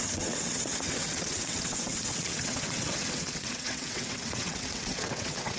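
Skis hissing over fresh snow as a skier glides away downhill, the hiss slowly fading as he moves off.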